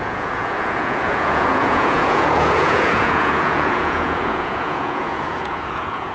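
A car passing on the road, its tyre and engine noise swelling to a peak about two and a half seconds in and then fading away.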